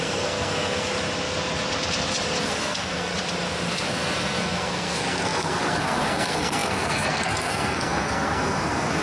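Engine and road noise heard from inside a moving vehicle: a steady hum at first, then louder tyre and engine noise from about five seconds in.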